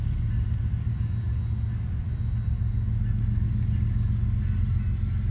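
Diesel locomotives of a loaded grain train working under power as the train starts off from a stop: a steady low engine rumble.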